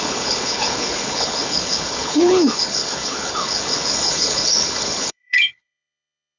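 Short cat cries from a stray mother cat's nest of newborn kittens: one loud meow about two seconds in, then a fainter, higher mew a second later. A steady row of high insect chirps runs underneath, and the sound cuts off about five seconds in.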